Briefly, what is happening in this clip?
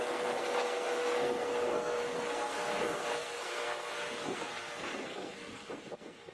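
Medevac helicopter flying off.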